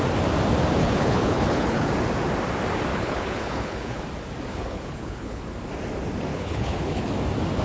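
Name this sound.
ocean waves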